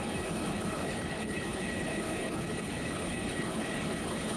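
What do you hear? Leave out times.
Steady whine and roar of aircraft turbines: several high steady tones over a rushing noise, with the set of tones shifting abruptly a few times.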